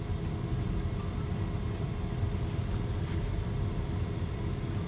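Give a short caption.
Steady low rumble inside a car's cabin.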